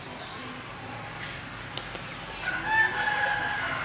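A rooster crowing once: a long, held call that begins a little after halfway through and is the loudest sound.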